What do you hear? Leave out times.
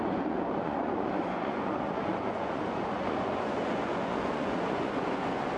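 Madrid Metro train pulling into the station, a loud steady rumble of wheels on the rails.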